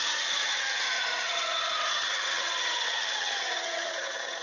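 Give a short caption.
Power mitre saw (drop saw) running at full speed and cutting through wooden crown moulding.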